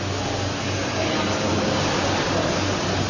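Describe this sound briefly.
Rotary milking parlour machinery running: a steady low hum under an even hiss.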